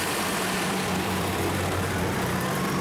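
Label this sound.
combine harvester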